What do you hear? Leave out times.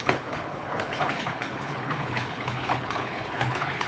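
Hornby OO-gauge model of an LNER Azuma Class 800 train running past on its track.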